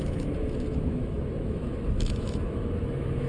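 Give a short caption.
Inside the cabin of a BMW 125d at speed: its four-cylinder turbo-diesel engine runs under a steady road and tyre roar. The engine note holds and shifts as the car runs at about 120 km/h.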